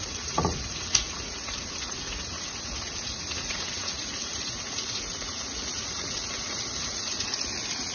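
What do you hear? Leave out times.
Bacon and sliced mushrooms sizzling in a nonstick frying pan, a steady hiss.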